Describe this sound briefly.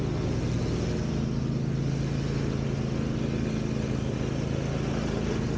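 A commercial lawn mower's engine running steadily while it cuts grass, an even, unchanging hum.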